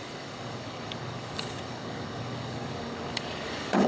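A few faint clicks over a steady low hiss, then about four seconds in a single sharp knock as a household oil can is set down on a truck bed liner.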